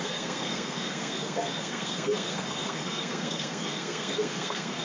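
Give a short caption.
Steady rain falling on a wooden deck and plant leaves, with a few louder single drops. Over it, an insect keeps up a regular high-pitched pulsing chirp.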